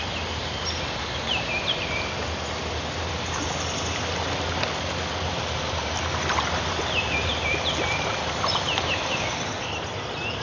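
Floodwater running over the grass in a steady rush, with small birds chirping in short falling phrases several times and a brief high buzzy trill about three and a half seconds in.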